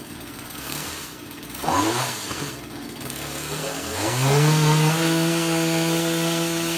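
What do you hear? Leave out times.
Stihl two-stroke line trimmer engine driving a converted hedge trimmer attachment on a test run.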